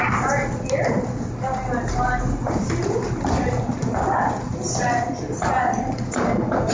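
Speech: a person talking, with a few sharp taps, the last two near the end.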